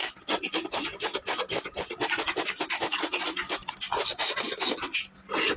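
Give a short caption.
Close-miked chewing of raw green chili pepper and spicy cabbage kimchi: a dense, uneven run of crisp crunches and wet mouth clicks.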